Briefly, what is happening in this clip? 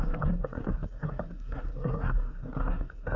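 Small waves lapping and slapping irregularly against the hull of an inflatable stand-up paddle board, over a steady low rumble of wind on the microphone.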